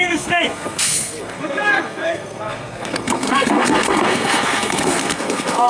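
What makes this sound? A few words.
paintball marker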